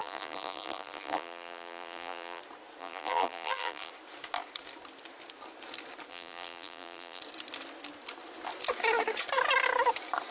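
Hand file rasping on a small metal part of an old hand drill in quick strokes for about two seconds, followed by scattered short squeaky scrapes as the part is handled and worked.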